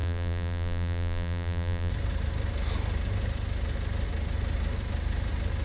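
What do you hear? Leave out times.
An engine idling steadily with a low rumble.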